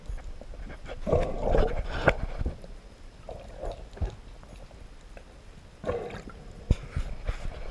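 Seawater splashing and gurgling around a camera at the surface, coming in irregular surges, with scattered sharp knocks.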